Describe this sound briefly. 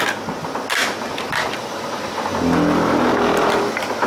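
Slate quarry incline carriages setting off down the incline on their haulage cable.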